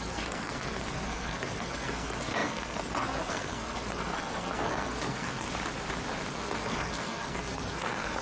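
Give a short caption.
Gas torch flame hissing steadily while it melts lead body solder out of a seam in car sheet metal.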